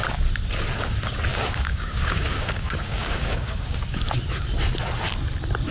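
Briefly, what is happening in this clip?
Dogs moving about close by: footsteps and rustling over leaves and grass.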